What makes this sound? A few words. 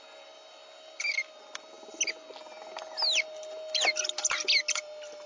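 squeak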